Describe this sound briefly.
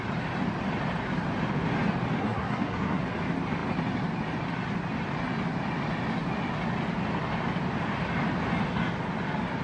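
Electric locomotive-hauled express train passing close at speed: a loud, steady rush and rumble of wheels on rail, with clickety-clack from the coaches.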